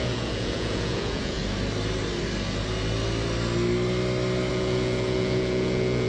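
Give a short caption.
Car engine revving, heard from inside the cabin.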